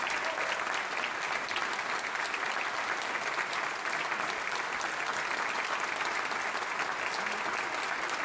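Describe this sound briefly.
Audience applauding, a dense and steady clapping that holds at an even level throughout.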